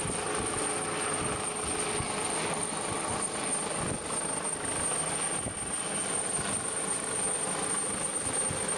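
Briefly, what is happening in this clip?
Coastguard rescue helicopter hovering low, its rotor chop and a steady high whine running loud and unbroken.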